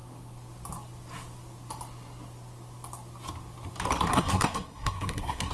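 Typing on a computer keyboard: a few scattered key or mouse clicks, then a quick run of keystrokes in the second half, over a steady low hum.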